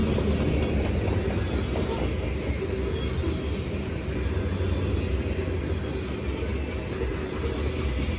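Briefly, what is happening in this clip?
Freight cars of a CSX manifest train rolling past at close range: a steady rumble of steel wheels on the rails, with clatter over the rail joints.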